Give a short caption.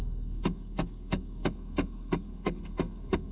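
Car engine idling, heard from inside the cabin.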